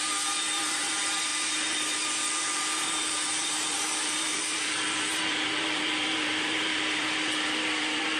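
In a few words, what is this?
table saw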